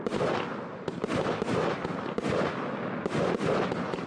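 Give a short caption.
Consumer fireworks firing a continuous barrage: a dense, rapid string of sharp bangs from launches and bursting shells.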